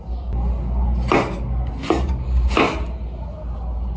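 A kitchen knife chopping on a bamboo cutting board: three sharp chops in under two seconds, the first and last loudest.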